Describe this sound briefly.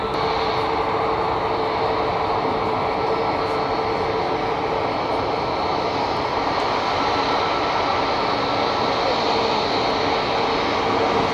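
Jet airliner engines running at taxi power: a steady, loud roar with a held tone running through it.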